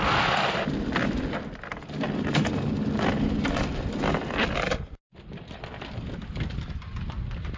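Galvanised 10 mm anchor chain rattling and clanking as it is hauled along a concrete pontoon and aboard, with wind rumbling on the microphone. The clatter cuts off about five seconds in, leaving wind noise and scattered clinks.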